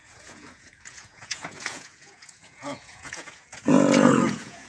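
A Nelore cow gives one short, loud moo about four seconds in, with faint knocks and scuffs before it.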